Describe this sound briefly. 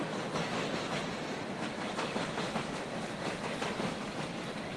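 Freight train of open-top hopper cars rolling steadily past, with steel wheels rumbling on the rails and clacking at intervals over the track.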